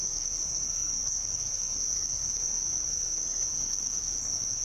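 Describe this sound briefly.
Steady, unbroken high trill of an insect chorus such as crickets.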